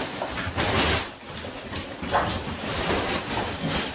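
Oxford fabric of a folded camping chair rustling in several brief swishes as it is handled and tucked together.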